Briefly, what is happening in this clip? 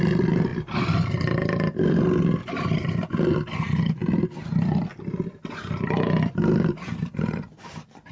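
A big cat roaring.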